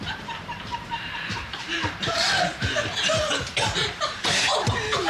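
People giggling and laughing in short, breathy bursts, getting louder about one and a half seconds in.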